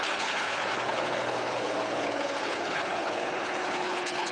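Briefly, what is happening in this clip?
Tracked tank's engine running steadily as the vehicle moves.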